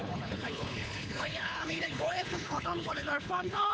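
A woman talking over steady road and vehicle noise.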